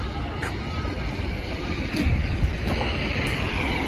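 Street ambience: a steady low rumble of road traffic with wind buffeting the microphone, and faint voices in the background.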